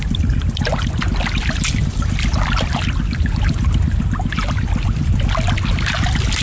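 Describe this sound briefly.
Hands sloshing and scooping through wet mud and shallow seawater while digging clams, with a few sharp clicks of clam shells knocking together, over a steady low rumble.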